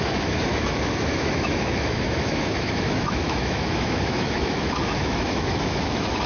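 Steady rushing of fast river water, with a few faint clicks.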